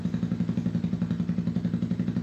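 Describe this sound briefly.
Yamaha Vixion 150 cc single-cylinder four-stroke engine running through a short Proliner aftermarket silencer, loud and harsh on the ears.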